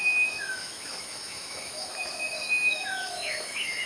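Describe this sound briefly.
Steady high-pitched drone of insects.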